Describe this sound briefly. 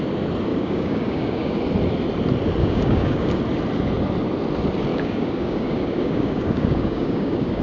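Steady rush of water pouring over a concrete spillway and churning in the pool below, with wind noise on the microphone.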